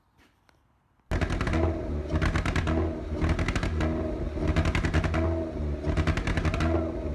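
After a brief faint lull, a loud Audi TT 3.2-litre V6 engine starts sounding abruptly about a second in, running close to the microphone with an uneven beat and a crackling surge about once a second.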